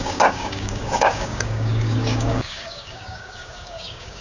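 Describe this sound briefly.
Kitchen knife chopping onion on a wooden cutting board.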